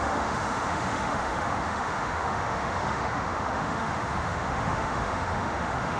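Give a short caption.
Boeing 717's twin rear-mounted Rolls-Royce BR715 turbofans at takeoff thrust: a steady jet roar through the takeoff roll and climb-out.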